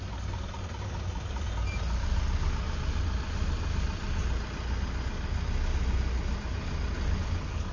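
Safari vehicle's engine running with a deep, steady rumble, a little louder from about one and a half seconds in.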